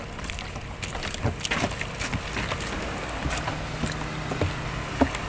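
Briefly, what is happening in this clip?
Low steady drone of a distant motorboat engine over the water, with wind rumbling on the microphone and a few light clicks.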